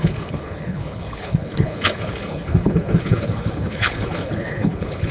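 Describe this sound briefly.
Wooden rowing boat under way.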